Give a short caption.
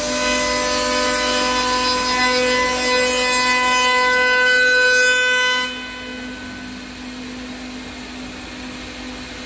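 A 5-axis CNC router's HSD spindle gives a steady high whine while it carves a curved wooden chair part.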